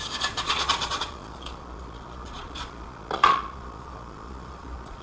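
Sandpaper rubbed in quick back-and-forth strokes on a white plastic armour piece, roughening the surface so the glue will bite; the sanding stops about a second in. A little past halfway comes one short, louder scrape.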